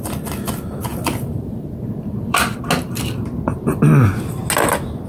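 Soldering iron tip being jabbed into a brass-wool tip cleaner: a run of small clicks and taps. Then come several louder metallic knocks and clatters about four to five seconds in, as the iron is handled and set down.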